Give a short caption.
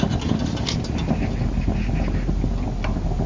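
Fire burning in a glass-fronted Cyrus wood stove, a steady low rumble with crackling. A compressed sawdust log has just been loaded.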